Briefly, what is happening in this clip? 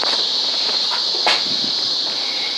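Hampton Bay St Claire ceiling fan running at speed, a steady high-pitched hiss.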